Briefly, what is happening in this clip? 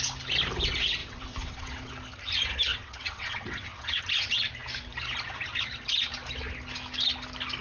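A flock of budgerigars chattering continuously, a dense run of quick warbles, chirps and short squawks.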